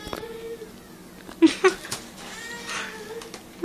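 High-pitched, muffled squeals of laughter from a young woman laughing through a mouth stuffed with pretzel sticks. One comes at the start, a louder one just under two seconds in, and another around three seconds.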